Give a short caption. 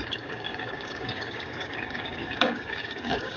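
Rice simmering in a pot of water, with a few short clinks and scrapes of a spoon stirring it against the pot.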